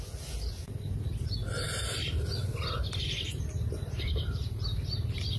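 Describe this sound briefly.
A person slurping and chewing instant noodles with sharp wet mouth clicks.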